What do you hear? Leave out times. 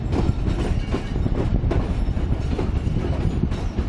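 Passenger coach wheels running over rail joints and points: a steady rumble with rapid, irregular clickety-clack, heard at the open coach door.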